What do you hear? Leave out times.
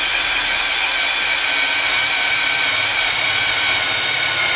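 Handheld electric drill boring a freehand hole into a centre-punched metal part.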